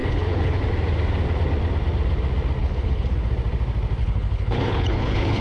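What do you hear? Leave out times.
Steady drone of a vehicle driving along a road: a low engine hum under an even wash of tyre and road noise.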